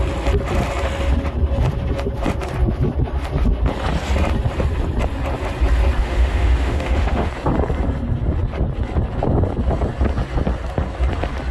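Wind buffeting the microphone from a moving vehicle, a heavy uneven rumble that surges and fades, over the road noise of the vehicle, with a faint steady hum in the first half.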